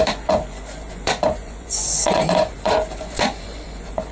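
Hands handling and pressing a plastic stencil against a painted wooden ledge: a scattered series of sharp clicks and taps, with a brief hiss about two seconds in.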